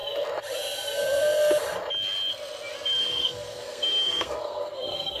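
Remote-control toy excavator's small electric motors whining and gears buzzing as it swings its boom, with louder gear noise about a second in. In the middle its warning beeper gives three short high beeps about a second apart.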